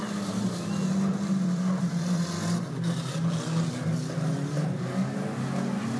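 Engines of several demolition derby cars running and revving at once, their overlapping drones sliding up and down in pitch.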